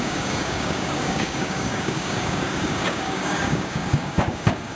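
Steady aircraft turbine whine and rush beside a C-5B Galaxy as its nose-ramp extensions unfold, with a few low knocks a little past four seconds in.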